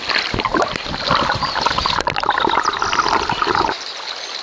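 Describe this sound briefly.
Water sloshing, gurgling and clicking against a camera dipped into a shallow river.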